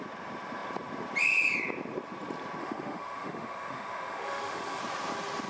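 A short, high single-note horn blast from a slowly approaching diesel locomotive, about one and a half seconds in. Under it runs the steady hum of the locomotive, which grows a little louder near the end as it draws nearer.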